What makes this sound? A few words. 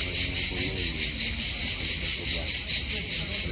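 cicada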